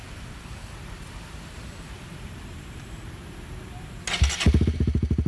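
Honda CBR150R's single-cylinder engine starting about four and a half seconds in and catching straight into a fast, even pulsing run through its aftermarket slip-on exhaust, after a stretch of low steady background noise.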